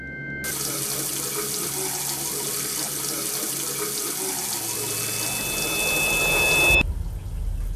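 Bathroom sink faucet running, a steady stream of water splashing into the basin. It starts about half a second in and cuts off suddenly near the end, giving way to a low rumble.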